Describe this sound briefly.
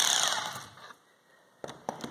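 Hiltex 10513 electric rotary hammer in hammer-only mode, its pointed chisel bit breaking up a concrete floor.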